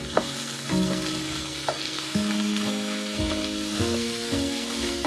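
Cubed rump steak sizzling steadily as it fries in a hot pan, with a few light clicks as it is stirred.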